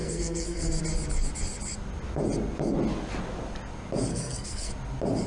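Pen writing on an interactive touchscreen board, with about five sharp taps of the pen on the screen in the second half.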